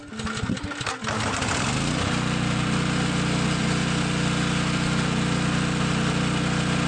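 Briggs & Stratton 5500 portable generator, converted to run on propane, being pull-started: a few knocks in the first second, then the engine catches about two seconds in and runs steadily.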